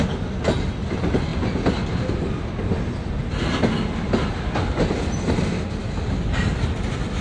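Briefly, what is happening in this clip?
Long freight train rolling past: a steady rumble of steel wheels on rail.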